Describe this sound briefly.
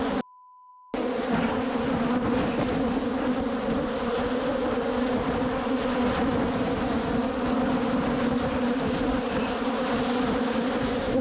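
A dense cloud of honey bees from a disturbed, opened hive buzzing close around the microphone: a steady loud hum.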